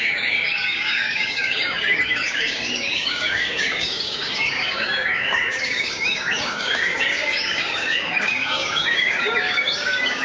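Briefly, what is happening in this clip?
Several caged white-rumped shamas singing at once: a dense, unbroken stream of quick, overlapping whistled phrases.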